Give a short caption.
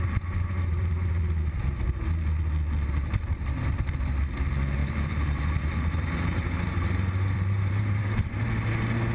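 Motorcycle engine running under way, heard from on the bike, with a steady rush of wind and road noise.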